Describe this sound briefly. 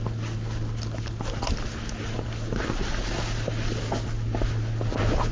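Footsteps in snow on a walk, irregular soft steps with a few louder ones, over a steady low hum.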